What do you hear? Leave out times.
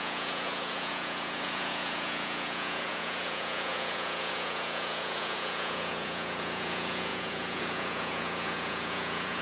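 Westinghouse 3400 PSI gas pressure washer running steadily, its engine note under the hiss of the high-pressure spray hitting concrete.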